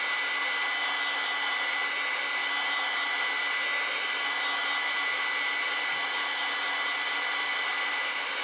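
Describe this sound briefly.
Handheld blow dryer running steadily, a constant fan hiss with a high whine, drying wet watercolour paint on paper.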